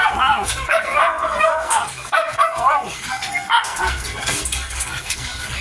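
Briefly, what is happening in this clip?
Miniature dachshund puppies, about eight weeks old, whining and yipping in squeaky, wavering calls almost without pause while they eat, with small clicks and smacks of their feeding in between.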